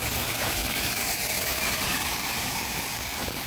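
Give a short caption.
Heavy rain falling on a wet street, with close drops ticking sharply.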